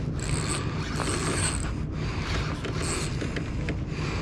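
Spinning reel being cranked in uneven spells, its gears whirring and clicking, as a hooked fish is reeled in.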